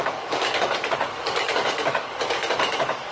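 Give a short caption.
A passenger train double-headed by EF64 and EF81 electric locomotives, hauling E26-series Cassiopeia coaches, approaches and crosses a steel girder railway bridge.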